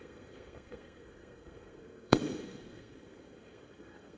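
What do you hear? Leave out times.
Aerial firework shell.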